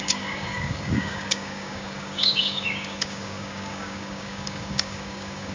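Small blade clicking and scraping against a bougainvillea cutting's woody stem as its end is trimmed, a few sharp ticks spread irregularly, with a soft thump about half a second in. A bird chirps briefly in the middle, over a steady low hum.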